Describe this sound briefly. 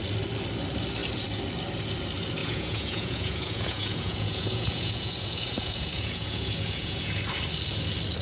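Kitchen tap running steadily, the stream splashing onto a blue crab in a stainless steel sink as it is rinsed of sand and gunk, with a few light knocks from handling.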